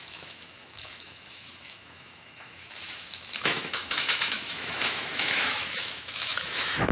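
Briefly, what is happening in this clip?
Five-week-old puppies scuffling over a plush toy on blankets.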